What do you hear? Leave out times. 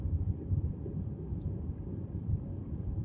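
Steady low rumble of jet engines and airflow heard inside the cabin of an IndiGo Airbus A320-family airliner climbing after takeoff.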